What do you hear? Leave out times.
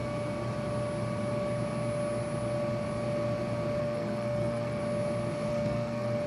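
Induction shrink-fit machine humming steadily.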